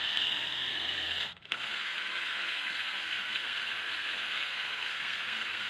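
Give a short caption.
Cordless drill boring a hole through a wooden speargun stock.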